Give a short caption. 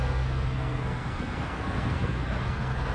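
Honda four-stroke outboard running hard under way with wind and water noise.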